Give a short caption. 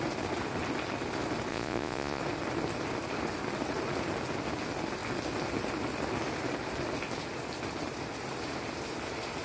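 Steady, heavy rainy-season rain falling, a dense even patter of drops.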